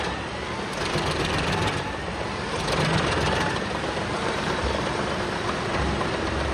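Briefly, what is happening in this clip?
Noremat Valormax DMC 593 truck-mounted wood chipper running under load, chewing a log fed in by its toothed feed roller: a dense grinding clatter over a steady engine drone.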